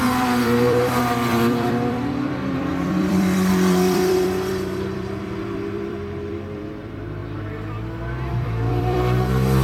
Leicester, UK - british superbikes 2002 ... superbikes ...
british superbikes 2002 ... superbikes qualifying ... mallory park ... one point stereo mic to minidisk ... date correct ... no idea if this was am or pm ..?